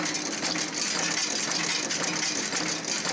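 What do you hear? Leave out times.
Four-die, four-blow cold heading machine running at production speed: a dense, steady metallic clatter from the heading strokes and transfer mechanism over a constant low hum.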